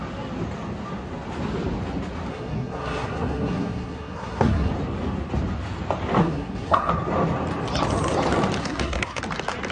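Bowling alley ambience: bowling balls rolling down the lanes with a low rumble, sharp impacts of balls and pins about halfway through, and a clatter of pins in the last second or so, under the chatter of a crowd.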